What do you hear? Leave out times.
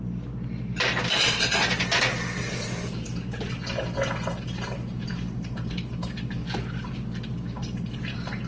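Wet pumpkin seeds being scooped from a bowl of water and set down on a metal baking sheet: small wet taps and drips.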